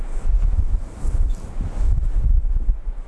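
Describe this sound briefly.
Air buffeting the microphone: a loud, uneven low rumble that comes and goes in gusts.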